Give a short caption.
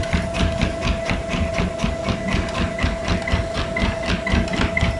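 Treadmill running with a steady motor whine, under a quick, even patter of a pit bull's paws on the moving belt as it trots, with the dog panting.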